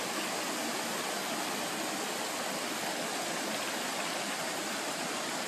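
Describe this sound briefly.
Rocky stream rushing and splashing over smooth boulders in small cascades: a steady, even rush of water without a deep rumble.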